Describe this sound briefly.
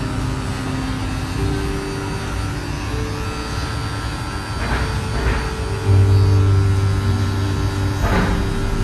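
Electric hair clipper running steadily as it cuts short hair on the back and sides of the head for a fade.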